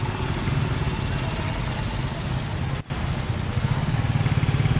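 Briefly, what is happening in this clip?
Motorcycle and scooter engines running in slow street traffic, a steady low drone.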